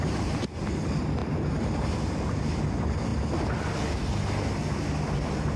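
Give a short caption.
Wind buffeting the microphone on a moving tour boat, over the steady drone of its engine and the rush of water along the hull.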